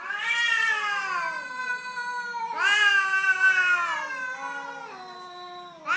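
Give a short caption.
Domestic cats yowling at each other in a standoff. There are long, drawn-out wails that slide slowly up and down in pitch.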